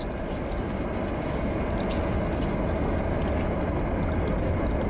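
Steady road and engine noise of a car being driven, heard from inside the cabin.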